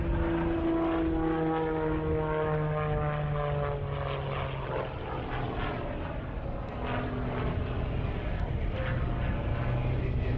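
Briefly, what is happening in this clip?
The MXS-RH aerobatic monoplane's piston engine and propeller running hard overhead through aerobatic manoeuvres. The pitch slides up and down several times as power and airspeed change.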